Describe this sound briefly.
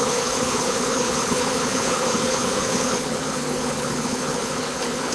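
A swarm of honey bees buzzing steadily, a dense hum of many wings.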